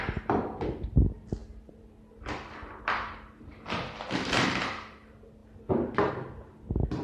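Knocks and scraping clatter of a child's toy cookware: small stainless steel pots, lids and plastic plates and pieces handled and set down on a tabletop. A string of separate short sounds, the longest and loudest about four and a half seconds in.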